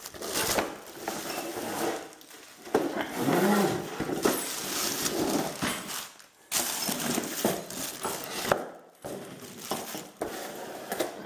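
Bubble wrap and plastic wrapping crinkling and rustling as brush-cutter parts are unwrapped and handled, in irregular bursts with sharp clicks and light knocks.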